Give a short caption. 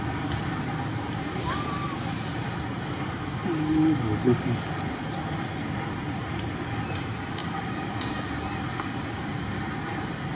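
Steady outdoor background noise: a low rumble with faint, constant high-pitched hums.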